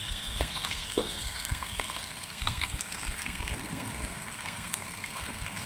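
Bugs frying in a hot pan, sizzling steadily with many small crackles.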